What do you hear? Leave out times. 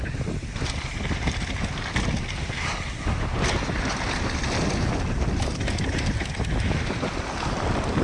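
Heavy wind buffeting the microphone of a mountain biker riding fast down a bike-park trail, with scattered knocks and rattles from the bike going over the ground.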